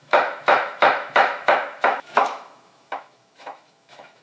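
Chef's knife thinly slicing cucumber and starfruit on a wooden cutting board: a quick run of about eight cuts, each ending in a knock of the blade on the board, then a few fainter cuts in the second half.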